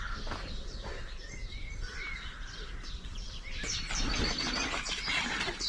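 Small birds singing, with scattered faint chirps and whistles over a low steady outdoor rumble. From about four seconds in, soft footsteps on a dirt path join in.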